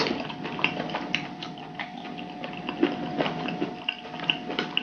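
Soft, close-miked eating sounds: a short slurp of thick spicy broth from a spoon at the start, then scattered small wet clicks and smacks of chewing boneless chicken feet.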